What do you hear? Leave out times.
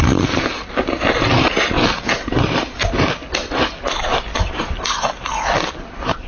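Close-miked crunching of yellow foam ice being bitten and chewed, a quick, uneven run of crisp crunches.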